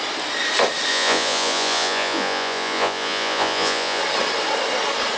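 Vintage 1963-built electric train, a Choshi Electric Railway 2000-series unit, rolling slowly into the station. Its wheels knock several times over bolted rail joints above a steady rolling noise.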